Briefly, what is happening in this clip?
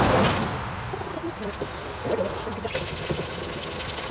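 1000-grit sandpaper rubbed by hand over feather-fill primer on a truck cab's sheet-metal dash, faint scratchy strokes.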